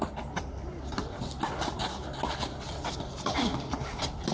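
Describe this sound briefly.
Tennis rally on a clay court.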